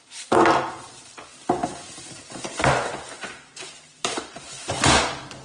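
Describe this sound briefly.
A boxed George Foreman grill being unpacked: the cardboard box opened, the grill in its foam packing pulled out and set down on a wooden table, and its plastic wrapping rustling. Irregular rustles, scrapes and knocks.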